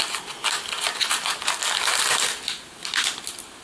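Foil ration pouches crinkling and rustling as they are handled, a quick run of sharp crackles that dies away near the end.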